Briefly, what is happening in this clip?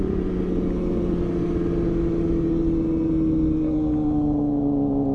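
Kawasaki Ninja sportbike engine under way, with wind rushing over the helmet.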